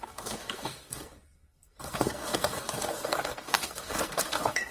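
Rapid rustling and crackling of packing material as small ceramic pieces are unpacked from a box, broken by a brief silence about one and a half seconds in, with a short high ring near the end.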